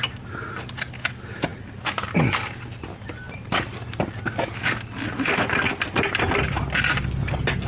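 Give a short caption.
Irregular metal clicks, clinks and knocks of hand work on a motorcycle's rear suspension and its lifting gear.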